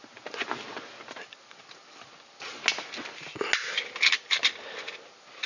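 Small plastic clicks and taps from a cassette tape adapter's shell being handled and fitted back together, with one sharp snap nearly three and a half seconds in.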